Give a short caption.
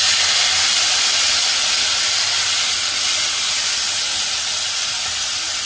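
Soaked chana dal hitting hot oil and spices in a pressure cooker: a loud sizzle that slowly grows quieter.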